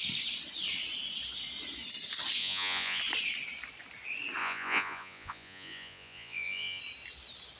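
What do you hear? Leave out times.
Several songbirds singing faintly in a forest, with overlapping high chirps, trills and whistles.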